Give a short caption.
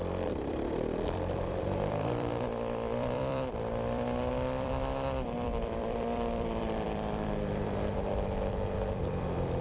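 Supermoto motorcycle engine recorded onboard at race pace, revving up and dropping back repeatedly through the gears, with wind rushing over the mic.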